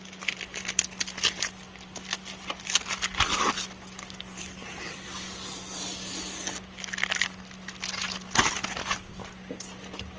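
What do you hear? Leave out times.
Green painter's masking tape being peeled off a freshly painted boat hull in a series of irregular crackling tearing pulls, with the stripped tape crumpling in the hand.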